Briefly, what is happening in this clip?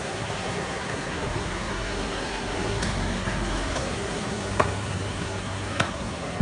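Steady mechanical hum inside a car's cabin.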